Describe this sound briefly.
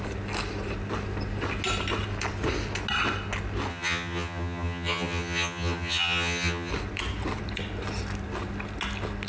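Close-up chewing of a crisp lettuce leaf wrapped around raw oysters: wet crunches and sharp mouth clicks, scattered and uneven.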